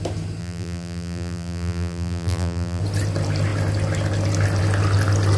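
Battery-powered toy sink's faucet running: a low steady hum under water trickling into the plastic basin, the trickle growing louder about two and a half seconds in. The flow is weak, which is put down to a running-down battery.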